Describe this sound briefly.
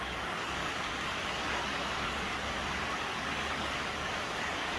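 Rain falling steadily, a constant even hiss that does not change.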